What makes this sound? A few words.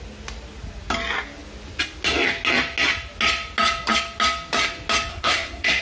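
stirring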